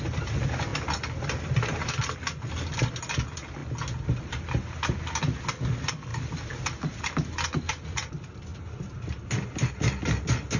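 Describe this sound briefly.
Freshly boiled crawfish clattering as they are shaken and tipped out of a mesh boil basket into a cooler.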